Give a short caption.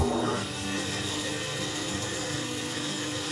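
Pegas scroll bandsaw with a half-millimetre blade cutting a thick block of wood.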